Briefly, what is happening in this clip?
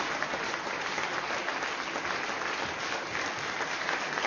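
Audience applauding steadily, a dense even clapping from a full hall.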